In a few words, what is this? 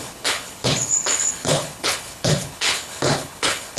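footsteps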